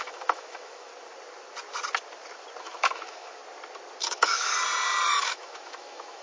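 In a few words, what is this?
cordless drill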